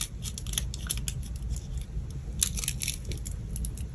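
Paper crafting at close range: tissue paper and cardboard handled, making scattered small crinkles and clicks, with a busier patch of crackling in the second half.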